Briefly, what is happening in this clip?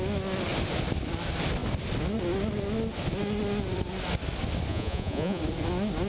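85cc two-stroke motocross bike engine under hard throttle, its pitch holding high, dipping and climbing again several times as the rider shifts and rolls the throttle off and on, with wind rushing over a helmet-mounted microphone.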